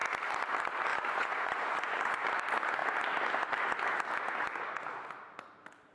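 Audience applauding: many dense hand claps that die away about four and a half to five and a half seconds in.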